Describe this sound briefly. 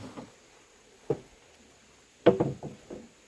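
Hollow knocks of green bamboo poles striking one another and the ground as they are lifted and laid down, about a dozen irregular knocks, some in quick pairs or clusters.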